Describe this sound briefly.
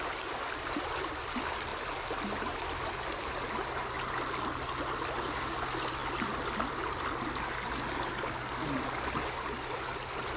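Water of a small shallow river running steadily, a continuous rush with small gurgles and trickles.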